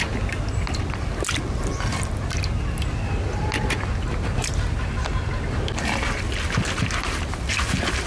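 Small mola fish being washed by hand in a clay bowl of water: light splashes and scattered sharp clicks, coming thicker in the last few seconds.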